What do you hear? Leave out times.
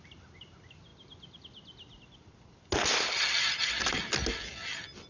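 A bird trills faintly in a run of short chirps that rise slightly in pitch.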